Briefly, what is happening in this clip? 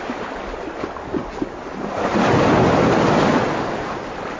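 Ocean surf.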